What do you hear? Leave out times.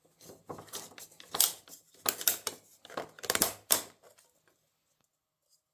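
Steel can of a Fram spin-on oil filter cut open in a hand-turned oil filter cutter.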